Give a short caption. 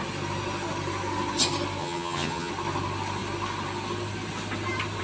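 A JCB 3DX backhoe loader's diesel engine runs steadily while the backhoe digs.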